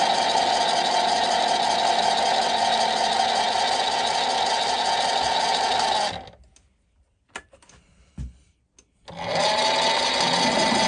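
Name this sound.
metal lathe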